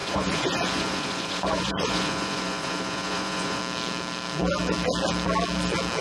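Steady electrical mains hum, a buzz with many even overtones, with a few faint clicks. From about four and a half seconds in, a low rumble and faint indistinct sounds join it.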